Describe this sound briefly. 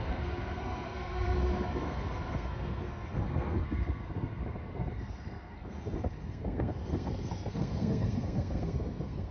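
Freight train passing close by: wheels clattering over the rail joints, with wheel squeal.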